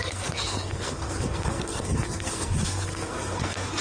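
Footsteps and rustling knocks from a handheld phone camera being carried while walking, with faint voices in the background.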